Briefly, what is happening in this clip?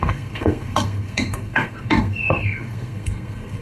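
Chicken strips frying in oil in a stone-coated non-stick pot, with a faint steady sizzle. A wooden spoon stirs them, knocking and scraping against the pot at irregular intervals.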